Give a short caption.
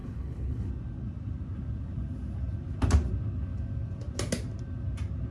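Laundry machine drum turning with a load of clothes: a steady low rumble.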